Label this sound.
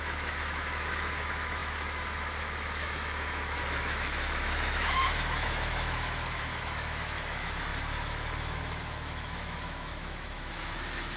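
truck engine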